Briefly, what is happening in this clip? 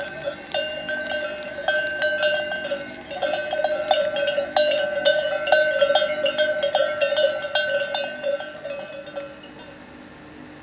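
Many bells on a herd of goats clanking continuously as the animals walk.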